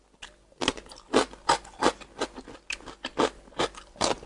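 Close-up chewing of food, wet and crunchy, about three chews a second. Near the end comes a bite into a piece of fresh cucumber.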